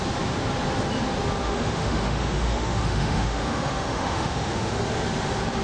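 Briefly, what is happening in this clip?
Steady, loud running noise of industrial machinery on a metal-working shop floor, with faint high whines mixed in.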